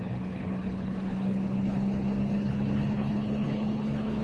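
2008 Triumph Speed Triple's 1050 cc three-cylinder engine running steadily under way, its note rising slowly, over a haze of wind and road noise.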